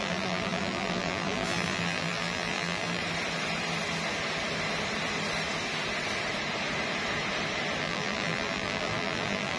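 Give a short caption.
Large sawmill log band saw running steadily: a constant mechanical drone with a low hum under it and no change in pace.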